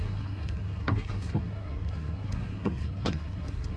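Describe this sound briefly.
Small fishing boat's engine running steadily, a low hum with a faint steady whine above it, with scattered sharp clicks and knocks now and then.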